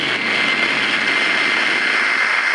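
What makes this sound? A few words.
noise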